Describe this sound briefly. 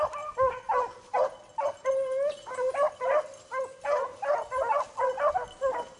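A pack of beagles baying while running a rabbit's scent trail, many hound voices overlapping in a nearly unbroken cry.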